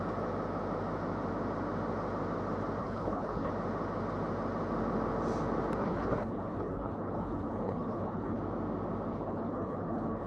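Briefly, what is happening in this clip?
Diesel engines of Class 43 HST power cars running with a steady, loud hum as the train moves through the station.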